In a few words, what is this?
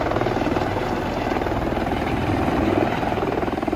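helicopter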